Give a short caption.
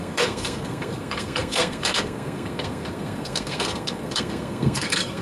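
Metal folding table being unfolded: a scattering of short, sharp metal clicks and clacks as its legs swing out and snap into place.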